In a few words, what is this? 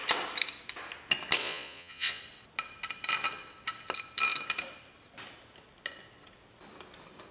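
metal clinking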